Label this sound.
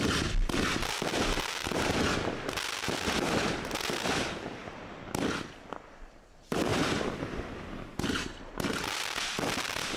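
fireworks cake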